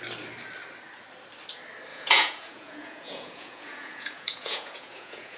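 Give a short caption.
Stainless steel bowls and plates clinking and knocking together as a small steel bowl is picked up, tipped over a steel plate of rice and set back down; a handful of sharp clinks.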